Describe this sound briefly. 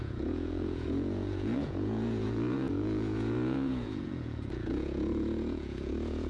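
Husqvarna FX 450 dirt bike's four-stroke single-cylinder engine under way on a trail, its revs climbing and dropping over and over as the throttle is worked.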